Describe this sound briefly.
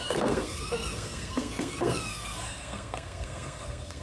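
High-torque metal-gear RC servos whining as they turn and bend a foam model hand.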